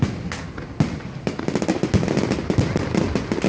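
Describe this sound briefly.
Aerial fireworks bursting overhead.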